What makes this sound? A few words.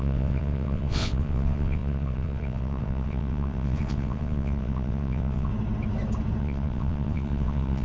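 truck engine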